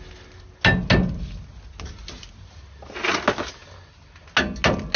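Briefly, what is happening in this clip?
A rear brake caliper clunking against its metal bracket as it is worked back over new pads, with several separate knocks.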